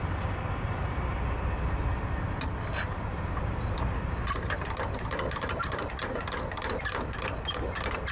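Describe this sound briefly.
Nylon cargo straps being handled and rolled up on a flatbed trailer.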